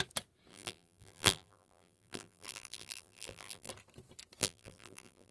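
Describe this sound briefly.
Hard plastic clicking and clacking as a Transformers Siege Ultra Magnus action figure's parts are folded and snapped into place by hand.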